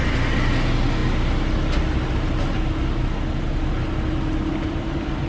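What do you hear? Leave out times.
Steady low rumble and hiss of a car idling, heard from inside the cabin, with a faint steady hum running under it.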